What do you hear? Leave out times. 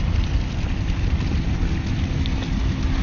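Wind rumbling on the microphone over a steady low machine hum, with a few faint light ticks.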